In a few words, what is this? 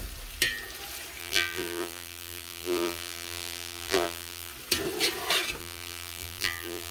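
frying food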